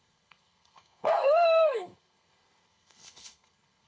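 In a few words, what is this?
dog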